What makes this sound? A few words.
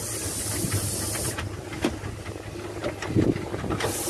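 steam locomotive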